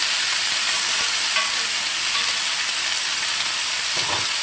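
Chuck roast with onions and peppers sizzling in a hot braiser: a steady frying hiss. A soft knock comes near the end.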